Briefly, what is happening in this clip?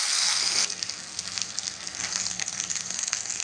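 Brinjals, onion and green chillies sizzling as they fry in hot oil in a pan.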